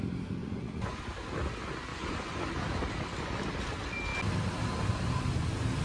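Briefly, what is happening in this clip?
Motor vehicle engine running with road and traffic noise, heard while riding in an open-sided vehicle through city streets.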